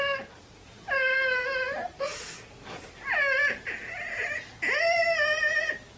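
A child's high-pitched, drawn-out squeals, four of them, each about a second long and falling in pitch: stifled squealing laughter while lipstick is put on his lips.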